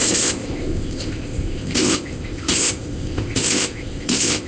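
Electric arc welding on a steel floor track: five short spells of hiss, each under half a second, as the welder lays quick tack welds.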